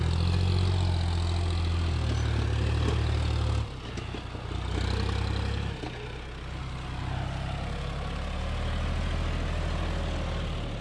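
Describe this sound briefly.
John Deere 5036 tractor's diesel engine running steadily while hauling a fully loaded trolley of soil and rock.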